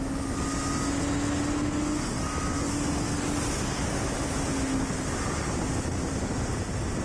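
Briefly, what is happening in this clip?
Heavy wind rush on the microphone of a Honda sport motorcycle cruising at highway speed, with the engine's steady note underneath.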